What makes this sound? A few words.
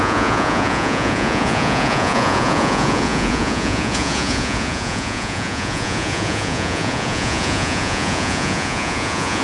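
traffic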